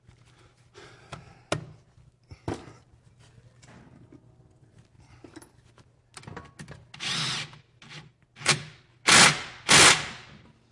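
Short bursts of a cordless power tool running in brake caliper mounting bolts, the last two near the end the loudest. Scattered clinks and knocks of tools and parts come in between.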